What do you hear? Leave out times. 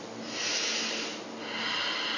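A woman breathing audibly and slowly while rolling her neck in a seated yoga stretch.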